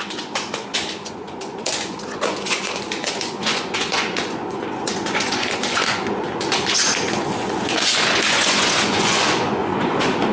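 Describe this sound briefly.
Hands handling an aluminium MacBook Air laptop, fingers rubbing and knocking against its metal case in scattered clicks and short rustles.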